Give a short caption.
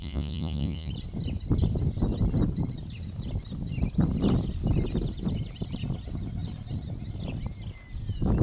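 Small birds chirping steadily in a quick repeating pattern, high-pitched, over a low rumbling noise that swells and fades.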